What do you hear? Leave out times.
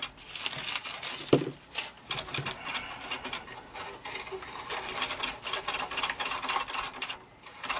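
A small brush scrubbing fast over the contacts of a ceramic wafer switch, a dense dry scratching with short pauses, cleaning oxidation off the contacts with DeoxIT contact cleaner.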